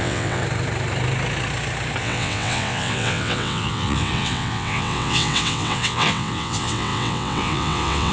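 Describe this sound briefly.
Case 580K backhoe loader's four-cylinder diesel engine running under load.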